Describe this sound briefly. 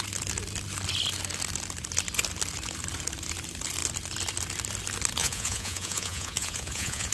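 Hoes chopping and dragging through wet, waterlogged paddy mud: continual squelching and slopping with many small crackles and clicks.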